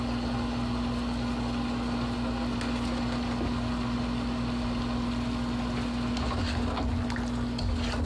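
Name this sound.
spatula stirring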